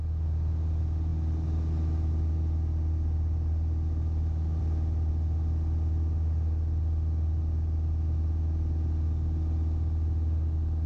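Piper Warrior's four-cylinder Lycoming O-320 engine and propeller running steadily in flight, heard from inside the cabin as a loud, even drone with a strong low hum.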